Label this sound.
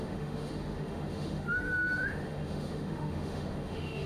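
parakeet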